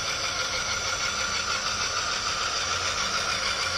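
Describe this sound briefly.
Radio-controlled scale 4x4 trucks driving over gravel.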